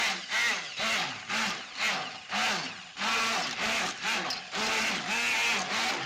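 Handheld stick blender running in a stainless steel pot of lotion, its motor pitch dipping and rising about twice a second as the blade works through the mix. It is emulsifying the melted oils into the water to make lotion.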